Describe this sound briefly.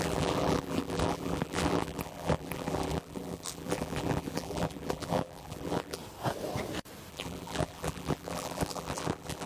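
Crunchy white freezer-frost ice being bitten and chewed close to the microphone: many sharp crunches in quick, irregular succession.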